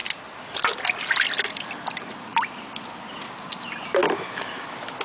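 River mussel and clam shells being handled and rinsed by hand in a plastic tub of water: water sloshing and trickling, with a handful of sharp clicks and knocks as the shells strike each other and the tub.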